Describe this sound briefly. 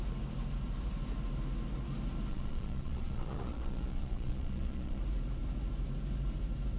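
Bizon ZO-58 Rekord combine harvester running steadily while harvesting, a loud, constant, deep engine drone with the hum of its working machinery.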